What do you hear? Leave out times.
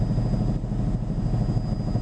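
Helicopter cabin noise in flight: the steady drone of the rotor and engine, with a thin high whine above it, heard from inside the cabin.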